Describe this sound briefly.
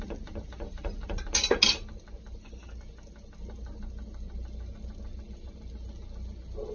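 A spoon stirring and scraping tomato purée and onion around a metal paella pan, with repeated knocks and scrapes against the pan.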